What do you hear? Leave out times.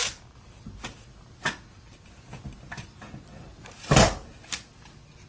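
Sharp metal taps and clinks as an electric motor's case and end bell are worked back together.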